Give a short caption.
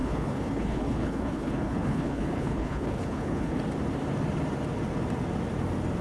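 A parked car idling: a steady low engine hum and rumble with a few faint clicks.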